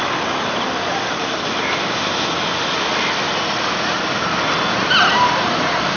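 Steady outdoor background noise with a brief high squeak about four and a half seconds in.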